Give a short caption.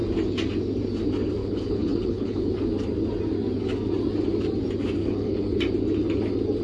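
A dense, steady chorus of many caged pigeons cooing, with scattered light clicks and taps through it.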